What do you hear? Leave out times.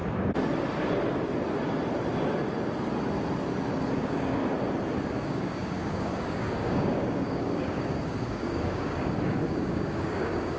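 ACR Compact 14 electric scissor lift lowering its platform, with a steady mechanical running noise as the scissor arms fold down; this is a test of the lowering controls.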